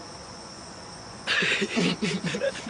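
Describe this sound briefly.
Crickets chirring steadily in a high, even tone.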